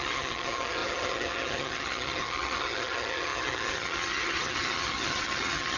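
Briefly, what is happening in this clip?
iRobot Roomba 694 robot vacuum running across a hardwood floor.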